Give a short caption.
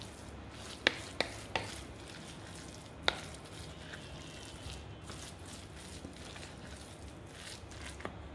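A spoon stirring and mashing a wet crumbled tofu and vegetable mixture in a glass bowl: soft squishing with irregular sharp clicks as the spoon knocks against the glass.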